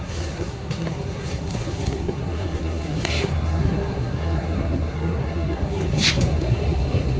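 A bunch of keys jingling briefly twice, about three and six seconds in, over a steady low rumble.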